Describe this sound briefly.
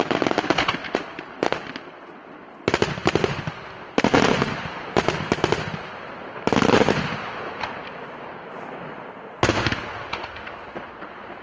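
Daytime aerial fireworks display.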